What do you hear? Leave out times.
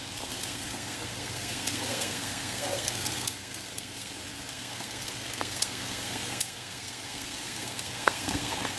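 A pot of soup at a rolling boil on the stove: a steady bubbling hiss with scattered small pops and clicks.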